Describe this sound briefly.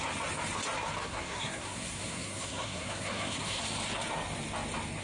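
An excavator's diesel engine running steadily under load while its chain-type ballast undercutter cutter chain drags through railway ballast, with a continuous clatter and rattle of stones.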